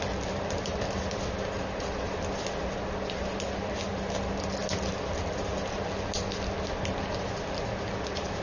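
Paper rustling and creasing under fingers as a small origami model is folded: faint scattered crinkles and ticks, the sharpest about six seconds in, over a low steady hum.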